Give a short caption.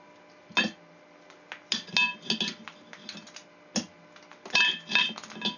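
Heavy steel trunnion stand of a Mack truck's camelback suspension being lowered from a hoist and worked down onto the leaf springs: irregular metal clanks and knocks, with a few short high-pitched squeaks mixed in.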